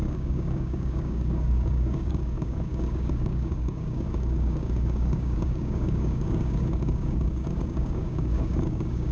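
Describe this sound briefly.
ATV engine running at low speed, heard from the machine's own rear rack: a steady low drone as it crawls over a rough, rocky trail.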